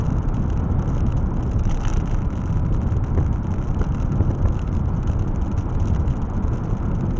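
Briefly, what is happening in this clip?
Steady wind rumble and road noise from riding along a paved road, with the wind buffeting the camera's microphone.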